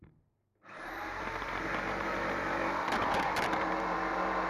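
Jigsaw starting up and cutting through marine plywood, a loud steady motor-and-blade sound that builds over about a second, with a few sharp clicks a little past halfway.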